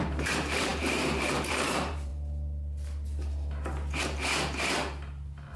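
Cordless drill run in three short bursts, backing out the screws that hold a plastic side panel on a dirt bike, over a steady low hum.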